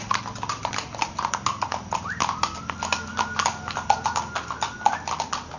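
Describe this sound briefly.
Horses' hooves clip-clopping on a paved street as two ridden horses walk past.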